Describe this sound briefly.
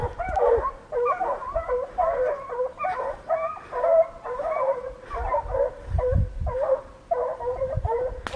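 A pack of American foxhounds baying in chorus on the trail of a deer, their calls overlapping without pause, with low rumbles on the microphone.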